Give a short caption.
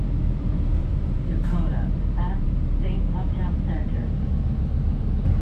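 Inside a 2008 New Flyer D40LFR city bus under way: the Cummins ISL diesel runs with a steady low drone.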